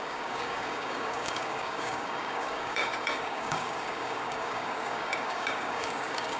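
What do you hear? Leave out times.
A table knife cutting into a crisp deep-fried Cornish hen on a plate, with a few sharp clicks of the blade against the plate over a steady faint hiss.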